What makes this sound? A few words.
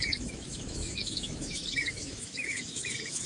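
bird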